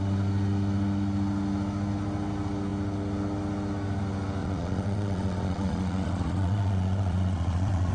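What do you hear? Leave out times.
Commercial ride-on lawn mower's engine running steadily while mowing, holding one even pitch.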